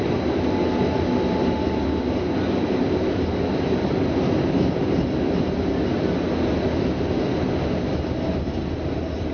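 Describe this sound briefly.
Stockholm Tvärbanan A32 (Bombardier Flexity Swift) light-rail tram running, heard from inside near the front.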